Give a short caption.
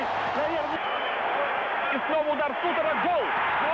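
Football stadium crowd noise from a match broadcast: a steady din of many voices throughout.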